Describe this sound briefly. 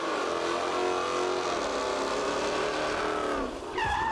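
Chevrolet Corvette V8 doing a smoky burnout: the engine revs up and down again and again while the spinning rear tyres squeal and scrub on the pavement.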